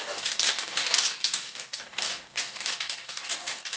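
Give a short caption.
Anti-static plastic bag crinkling and rustling as a computer motherboard is slid out of it.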